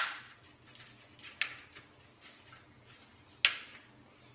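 A brush spreading oil over a galvanized steel baking tray: three short, sharp brushing strokes, about a second and a half to two seconds apart, over a faint steady low hum.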